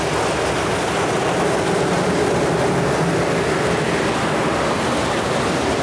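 Automatic car wash running: large rotating cloth brushes swishing against a pickup truck, with machinery noise and a low motor hum. The noise is loud and steady.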